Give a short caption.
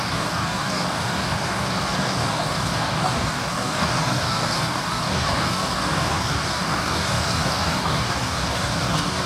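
Large self-propelled wood chipper working under load, chipping logs fed in by its crane and blowing the chips out of its spout, with a tractor engine running alongside. A steady, dense din.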